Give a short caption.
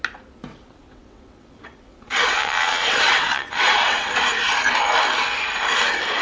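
Small round metal tins being slid and shuffled across a tabletop.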